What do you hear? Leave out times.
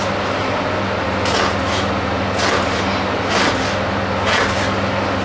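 Kitchen knife cutting through a peeled onion on a wooden chopping board: four separate cuts, each ending in a short knock of the blade on the board. A steady low hum runs underneath.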